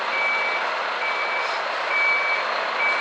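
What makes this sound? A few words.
reversing alarm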